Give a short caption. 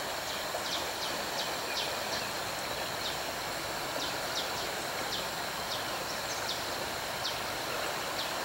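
Rural outdoor ambience: a steady high insect hum.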